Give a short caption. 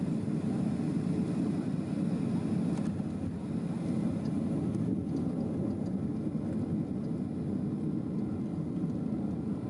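Steady rumble of a Boeing 737-600's CFM56 engines and rushing air heard inside the passenger cabin during final approach and landing.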